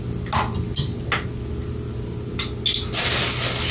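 Wet squelches of battered chicken wings being lifted out of a bowl of batter: a few short squishes in the first second and a half. From about three seconds in, a plastic grocery bag rustles as the wings are moved to the bag of flour.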